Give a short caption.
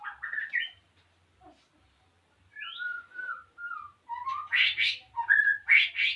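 Male white-rumped shama singing in bouts: quick varied whistles, slurred gliding notes and short harsh notes, with short pauses between phrases.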